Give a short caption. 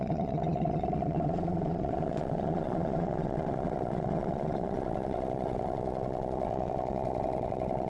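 Electric vacuum pump running with a steady hum as it draws the air out of a sealed container, lowering the pressure until room-temperature water boils.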